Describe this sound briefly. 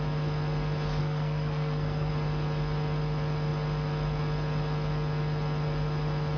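Steady electrical hum with a strong low buzzing tone that does not change, like mains hum picked up by the recording equipment.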